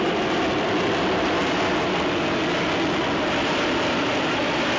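F-35B Lightning II hovering in vertical-landing mode, its F135 jet engine and shaft-driven lift fan running at high power. The sound is a loud, steady jet noise with a deep rumble underneath, holding level throughout.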